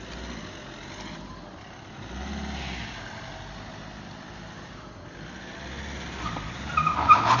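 Car engine and tyres on the road, growing louder near the end as a police car drives past.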